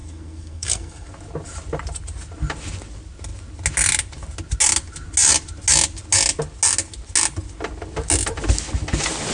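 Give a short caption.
Nylon zip tie being ratcheted tight around a bundle of refrigerator sensor wires.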